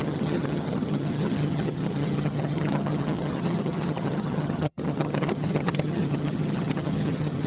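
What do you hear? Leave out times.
Light helicopter's engine and rotor running steadily, heard from inside the cabin in flight.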